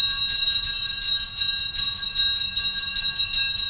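Altar bells being shaken over and over at the elevation of the consecrated host: bright, high ringing with about three shakes a second. The ringing stops near the end and fades away.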